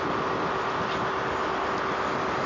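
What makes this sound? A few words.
train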